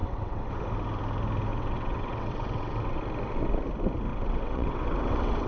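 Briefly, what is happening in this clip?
Motorcycle under way on the road: a steady, continuous rush of engine and wind noise with no pauses or changes.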